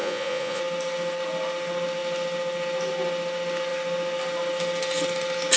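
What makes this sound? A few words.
electrical hum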